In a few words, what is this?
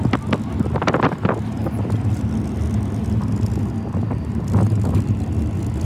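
vehicle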